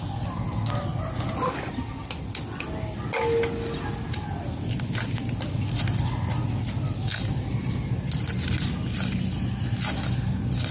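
Boiled eggshells cracking and being peeled off by hand, an irregular run of small crackling clicks. About three seconds in comes a sharper tap with a short ringing note from the aluminium basin.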